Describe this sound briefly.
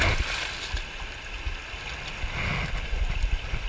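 Vermilion River's current rushing steadily past the bank.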